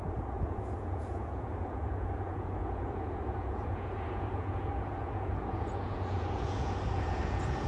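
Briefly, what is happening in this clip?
Distant freight train diesel locomotives approaching, a GE AC6000-carbody unit leading an EMD SD70AH: a low steady rumble with a faint steady hum, slowly growing louder.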